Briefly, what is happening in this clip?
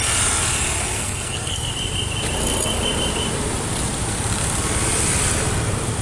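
Motor scooters running and riding past in busy street traffic, a steady low engine rumble.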